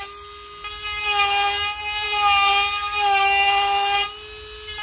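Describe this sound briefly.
Electric rotary carving tool (pen-style micro-motor handpiece) whining as its burr grinds into a wooden lure body; the pitch sags and wavers as it bites into the wood.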